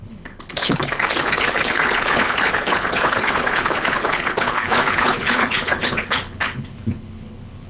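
Audience applauding, starting about a second in and dying away with a few last claps about seven seconds in.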